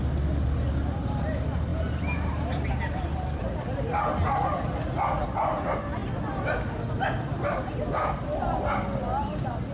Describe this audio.
Soundscapes > Urban
Camp John Hay - General Ambience
This audio recording is included in the Camp John Hay Sounds Collection for the General Ambience Series pack. This recording, which immerses listeners in an authentic and richly textured soundscape, was done at Camp John Hay, a historic, pine-forested former U.S. Military Base in Baguio, Philippines, which has now been converted into a popular mixed-use tourist destination. The recording was made with a cellphone and it caught all the elements of nature and humans present at the site, such as the gentle rustling of pine needles swaying with the wind, birds calling from afar, visitors walking on gravel pathways, conversations being discreetly carried out, leaves flapping from time to time, and the quiet atmosphere of a high-up forested environment. These recordings create a very lifelike atmosphere that is very wide in usage from teaching to artistic work, and even in the background to just relaxing.
ambience, atmospheric, audio, background, cinematic, design, destination, environment, environmental, forest, game, location, mixed-use, mobile, natural, nature, pine, quiet, recording, scenic, site, sound, sounds, tourist, trees